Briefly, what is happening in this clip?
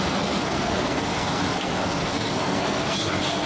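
A small narrow-gauge industrial locomotive's engine running as it hauls a rake of steel skip wagons past.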